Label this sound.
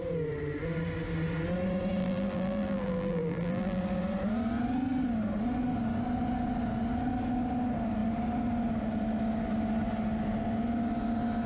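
drone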